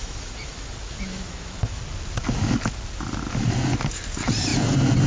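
Lions feeding on a kill, giving low rumbling growls that start about two seconds in and grow louder near the end, with a few sharp clicks just before.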